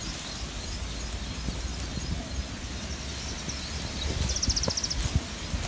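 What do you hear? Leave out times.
Outdoor ambience on a handheld phone microphone.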